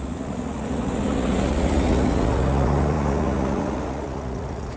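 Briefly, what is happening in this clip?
Diesel coach bus passing close by.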